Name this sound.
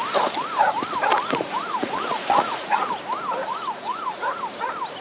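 siren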